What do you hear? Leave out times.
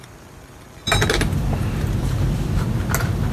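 Cotton fabric being handled and small plastic sewing clips clicking onto the folded edge.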